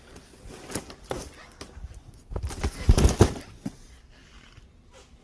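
Scattered light knocks and clicks of handling noise, with a louder cluster of rustling thumps about two and a half seconds in.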